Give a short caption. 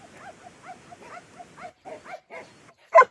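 Dogs barking.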